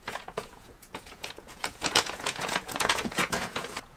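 Brown wrapping paper crinkling and tearing as a gift box is unwrapped. It comes as a run of quick rustles that grows denser and louder in the second half.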